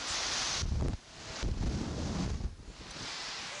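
Wind buffeting the microphone of the Slingshot ride capsule as it swings and tumbles in the air, with heavy low rumbling gusts about a second in and again around two seconds.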